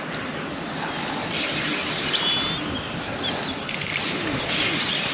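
Small birds chirping over steady outdoor background noise, with a brief dry rattle of clicks about three and a half seconds in.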